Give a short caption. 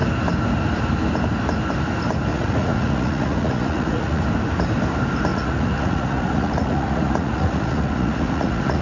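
Tsukuba Express electric train running at speed, heard from inside the leading car: a steady rumble of wheels on rail with a high whine over it.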